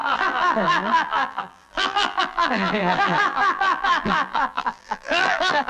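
Male laughter in quick, repeated pulses, loud throughout, breaking off briefly about one and a half seconds in before starting again.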